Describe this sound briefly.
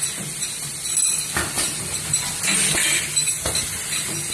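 Glass measuring-pipette forming machine running.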